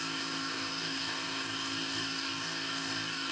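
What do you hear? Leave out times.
Pressure washer running steadily while its wand sprays the paver deck, a constant machine drone with a high hiss.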